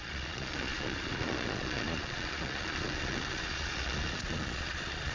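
Steady rushing roar of a volcano board sliding fast down loose volcanic gravel, with wind buffeting the microphone, fading in at the start.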